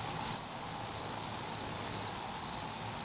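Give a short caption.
Crickets chirping in a steady, fast-pulsing chorus.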